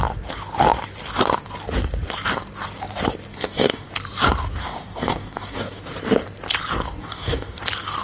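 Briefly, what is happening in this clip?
Close-miked chewing and biting of crunchy food: irregular crisp crunches and mouth clicks.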